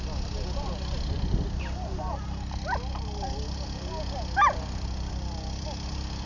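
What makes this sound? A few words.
voices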